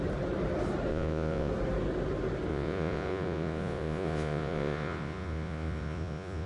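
A car's engine and running noise heard from inside the cabin as it pulls slowly away, a steady noise that gradually fades, with a low engine hum standing out near the end.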